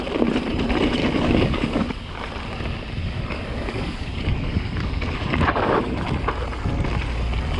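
Mountain bike rolling down a dry, stony trail: tyres running over loose gravel and rock, with a brief clatter about two-thirds of the way through, and wind rushing over the microphone.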